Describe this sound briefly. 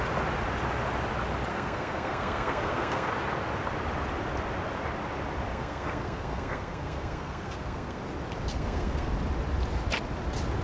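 Roadside outdoor ambience: a steady low rumble of traffic.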